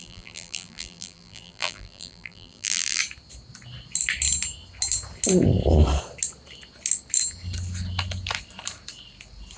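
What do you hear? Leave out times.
Hammerhead Flanker 1000 spinning reel mounted on a rod, handled and turned by hand: scattered light metallic clicks and ticks.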